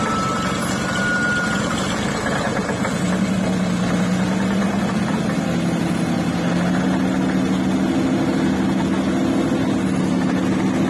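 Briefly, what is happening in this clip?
Diesel engine of a Mitsubishi Fuso tanker truck labouring under load up a steep climb at low speed. The engine note wavers and shifts in pitch.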